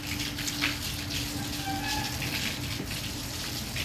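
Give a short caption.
Steady rain falling, with many separate drop hits heard through it.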